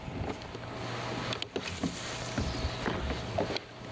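A hooked bass being fought beside a kayak: a steady rush of water with splashing and a few sharp clicks of rod and reel handling.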